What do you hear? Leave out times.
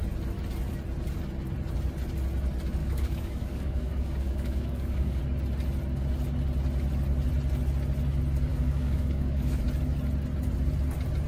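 Scania double-decker coach's diesel engine and tyre noise droning inside the upper-deck cabin while the coach cruises on the highway.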